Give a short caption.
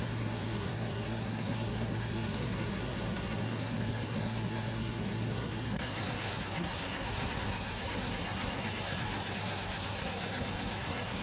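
Boat engine running steadily at a constant speed.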